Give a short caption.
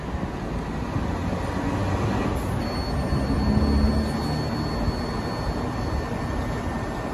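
Southern Class 377 Electrostar electric multiple unit moving slowly along the platform, its wheels rumbling on the rails.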